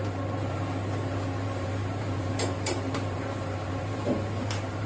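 Steady, loud mechanical hum of a motor or fan, with a few sharp clicks of a kitchen knife on a steel counter around the middle and near the end.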